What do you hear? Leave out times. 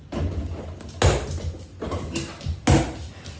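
Basketball dribbled and bounced by hand: irregular sharp thuds, some in quick runs, with short gaps between.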